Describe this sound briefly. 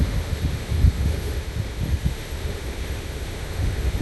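Street traffic: a low vehicle rumble throughout.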